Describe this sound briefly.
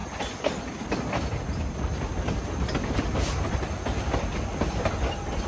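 East Broad Top No. 16, a 2-8-2 steam locomotive, rolling along the track: steady wheel-and-rail noise with many small clicks.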